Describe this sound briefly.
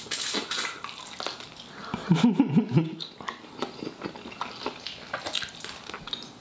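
Close-miked eating of chicken wings: wet chewing and lip-smacking with many sharp clicks as the meat is bitten off the bone.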